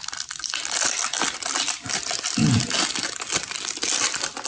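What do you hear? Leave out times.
Clear plastic wrapper of a trading-card hanger pack crinkling and rustling as it is torn open and the cards are pulled out.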